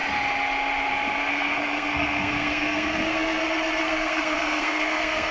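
A motor running steadily, a constant hum with a higher whine over a wide hiss.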